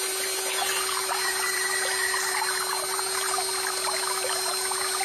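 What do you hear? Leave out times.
Small electric motor of a miniature homemade water pump running with a steady whine.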